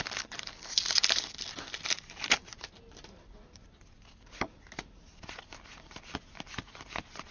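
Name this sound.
booster pack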